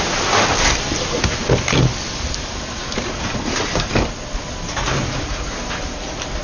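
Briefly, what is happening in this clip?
A few light knocks and clicks as a CRT television's circuit board is handled and tilted.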